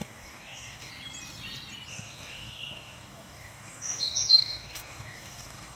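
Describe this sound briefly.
Small birds chirping and calling repeatedly, in short high whistles and quick up-and-down notes, with scattered clicks and knocks from hands working wet mud.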